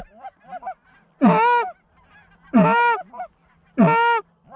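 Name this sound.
goose call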